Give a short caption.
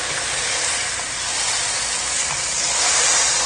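A fig frying in sugar in a hot pan.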